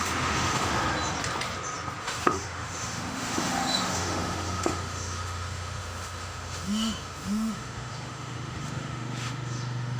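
A steady low engine-like hum, with a few sharp metal clicks as a heavy pneumatic impact wrench is handled on a tyre.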